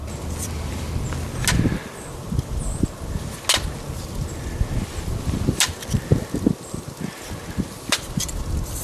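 Spring-loaded rifle carry handle being swung by hand, snapping into its locked positions with four sharp metallic clicks about two seconds apart, amid light handling rustle.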